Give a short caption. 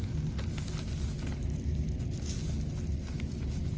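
Steady low room hum.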